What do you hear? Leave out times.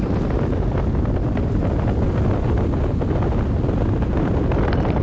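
Car driving, heard through a GoPro's microphone: wind buffeting the microphone over a steady rumble of road and tyre noise.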